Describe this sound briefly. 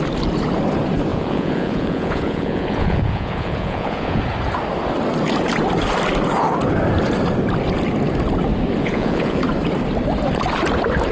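Shallow water sloshing and splashing around someone wading and handling a submerged driftwood snag, with wind on the microphone. A few louder splashes.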